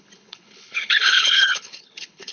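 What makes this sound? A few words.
digging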